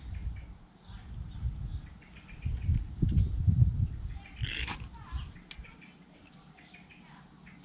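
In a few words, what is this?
rumble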